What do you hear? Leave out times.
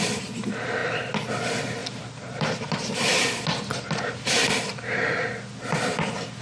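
Chalk drawing on a blackboard: short scraping strokes broken by sharp taps.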